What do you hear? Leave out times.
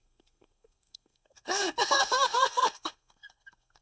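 Domestic cat making odd vocal calls.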